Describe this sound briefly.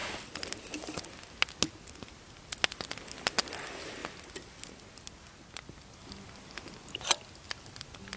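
Small wood fire crackling, with irregular sharp pops and snaps scattered throughout.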